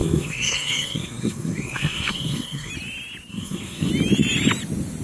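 White-tailed kites calling at the nest: a faint run of thin, high whistled calls, about two a second, each ending in a downward slur. Under them is soft low rustling and scratching as prey is torn apart among the nest twigs.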